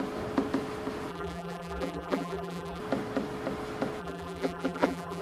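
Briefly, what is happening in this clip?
Marker tapping and ticking against a whiteboard while writing, in irregular short clicks, over a steady hum.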